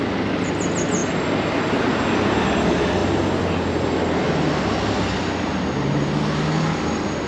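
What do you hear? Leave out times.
Town-centre street traffic: cars running past and idling on the road, a steady mixed hum of engines and tyres with engine tones shifting in pitch.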